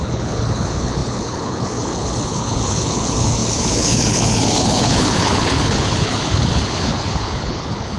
Sound effects > Vehicles
tampere car24
car passing by near Tampere city center
automobile, car, vechicle